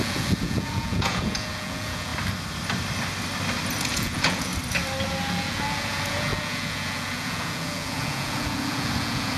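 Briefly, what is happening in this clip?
Volvo EC210 tracked excavator's diesel engine running under load as the boom and bucket work. Scattered sharp knocks and a few short squeaks sound over the engine.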